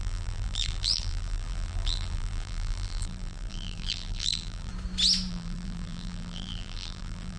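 Japanese bush warbler (uguisu) calling: a scattered series of short, sharp chirping notes. A steady low hum sits underneath from about two and a half seconds in.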